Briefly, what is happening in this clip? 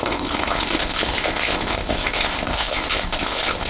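Wire balloon whisk beating a creamy batter by hand in a glass bowl, its metal wires clicking rapidly and steadily against the glass.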